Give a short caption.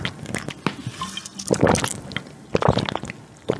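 Two people drinking water from glasses.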